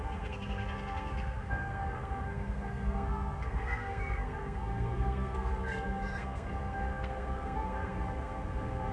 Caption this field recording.
Every Saturday at noon Linz tests its warning sirens - a sound heard city wide. The 12 o'clock bells ring at the same time. At this place in Bindermichl Park they all sound from the mid distance. Rap playing from a kid's phone is nearer, as is the shuffling of his feet on gravel. There is a strong wind from the south blowing autobahn roar towards this spot.